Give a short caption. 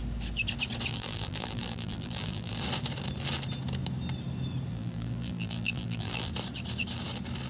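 Ferro rod scraped hard with a metal striker in several bursts of quick strokes, throwing sparks onto wood shavings and feather sticks to light them.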